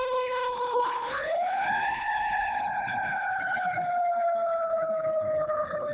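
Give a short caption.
Fire truck siren wailing loudly.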